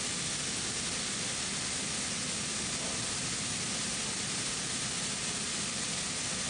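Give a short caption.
TRUMPF TRUMATIC L3030 CO2 laser cutter cutting sheet metal: a steady hiss and rush, with a faint steady tone underneath.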